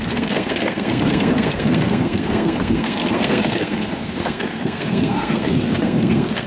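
Polygon Siskiu T7 full-suspension mountain bike riding fast down a steep dirt singletrack: steady tyre rolling noise on loose dirt with a constant rattle of small clicks from the bike's chain and parts over the rough ground.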